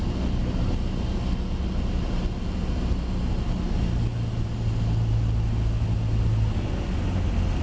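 Cessna 172SP's four-cylinder Lycoming IO-360 engine and propeller running at low power, heard from inside the cabin with steady airflow noise, through the flare, touchdown and landing roll. The low drone strengthens for a couple of seconds a little past the middle.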